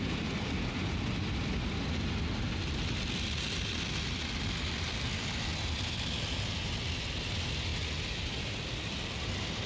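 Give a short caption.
Automatic car wash heard from inside the car: rotating brushes scrubbing and water spraying against the windows and body. It makes a steady, loud rumble and hiss with no break.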